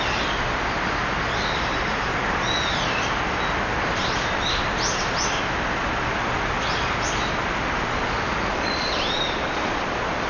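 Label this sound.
bird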